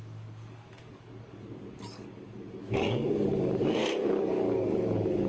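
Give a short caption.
Toyota Sequoia V8 breathing through a Flowmaster 40 Series exhaust, revved repeatedly from idle.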